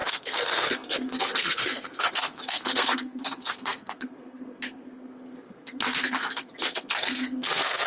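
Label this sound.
plastic bag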